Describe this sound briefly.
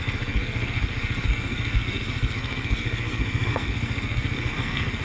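Quad bike engine idling with a steady low throb, and a few brief knocks or clicks along the way.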